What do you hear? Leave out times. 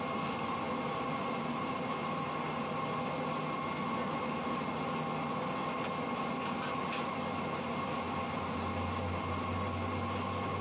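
Rolls-Royce RB211-524H turbofans of a Boeing 747-400 running at taxi power, heard inside the cabin over the wing: a steady rushing hum with several thin, steady whining tones.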